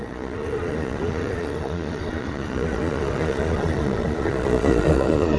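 A train rumbling along the rails, growing steadily louder as it approaches. A horn begins to sound near the end.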